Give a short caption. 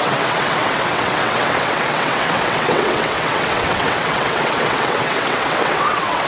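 Heavy rain pouring down, loud and steady.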